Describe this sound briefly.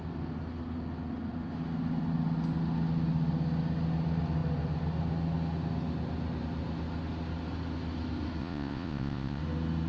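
Steady low machinery hum, a motor running at a constant pitch.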